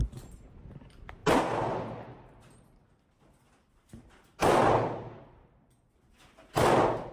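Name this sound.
gunshot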